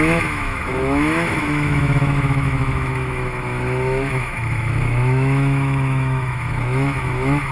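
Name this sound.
snowmobile engine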